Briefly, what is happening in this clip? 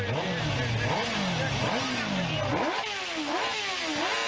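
Motorcycle engine revved over and over in quick throttle blips.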